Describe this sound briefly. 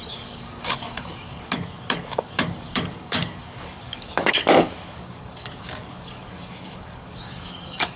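A metal tool knocking and tapping at the lock nuts and keeper plate of a semi truck's axle hub.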